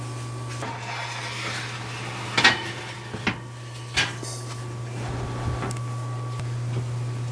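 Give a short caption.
Electrostatic powder coating gun spraying powder: a steady air hiss over a low hum.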